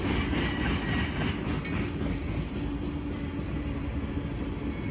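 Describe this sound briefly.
Freight train cars rolling past at a grade crossing: a steady loud rumble of wheels on rail, with a continuous run of clicks as the wheels pass over rail joints.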